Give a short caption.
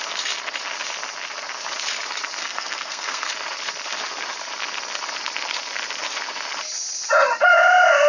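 Steady crackling and bubbling from a pot of milk and rice boiling over a wood fire.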